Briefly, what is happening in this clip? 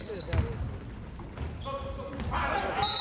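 Indoor basketball game in a reverberant gym: players' and spectators' voices call out over dull thumps of the ball and high squeaks on the court.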